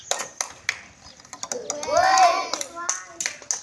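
A child's high-pitched shout about two seconds in, among scattered sharp taps and knocks.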